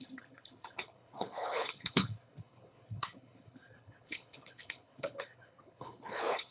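Hands handling a Flawless football card box, a black aluminium briefcase-style case: scattered clicks and taps, with a quick run of clicks about four and a half seconds in. Two longer scrapes come about one and a half seconds in and again near the end, the last as a red box cutter is run along the case's seal sticker.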